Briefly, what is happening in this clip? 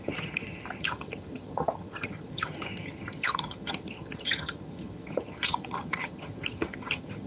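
Close-miked chewing and crunching of chocolate cake: many sharp, irregular crisp clicks from the mouth.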